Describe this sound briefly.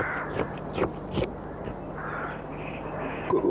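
Bird calls.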